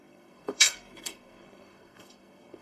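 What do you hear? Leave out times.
Small stainless steel cups clinking and knocking against a stainless steel mixing bowl as ingredients are tipped in: a few sharp clinks.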